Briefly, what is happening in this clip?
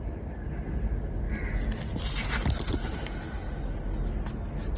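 Paper rustling and crackling as a folded instruction sheet is unfolded and handled, in spells of crisp crackles with short pauses between them.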